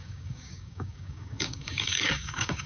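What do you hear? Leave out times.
Tarot cards being handled and turned.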